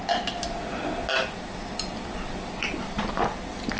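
A person sipping and swallowing from a drinking glass: a few soft, separate clicks and gulps, the loudest about a second in, and a light knock near the end as the glass is set down.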